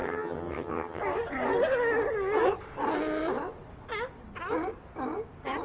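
Several sea lions barking and calling over one another: a few longer, wavering calls in the first half, then a quick run of short barks.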